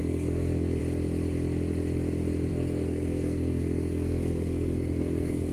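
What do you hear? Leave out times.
Outboard motor on an inflatable boat running steadily at cruising speed.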